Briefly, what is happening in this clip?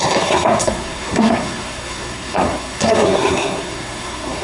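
Steel knife blade and pliers clinking and scraping against the mouth and floor of a heat-treat oven as the blade is pushed inside: a handful of separate metallic clinks, some briefly ringing.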